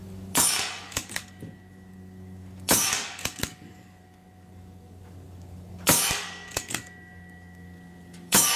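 Daystate Delta Wolf PCP air rifle fired four times, a few seconds apart. Each sharp crack is followed within half a second by short metallic clicks and clangs of the pellet striking steel targets.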